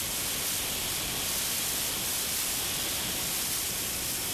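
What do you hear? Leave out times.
Loud, steady static hiss from an analog FPV video link's receiver audio channel.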